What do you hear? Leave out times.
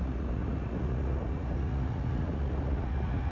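Steady rush of wind and road noise on a GoPro carried on a moving two-wheeler, a dense low rumble with engine and traffic noise mixed in.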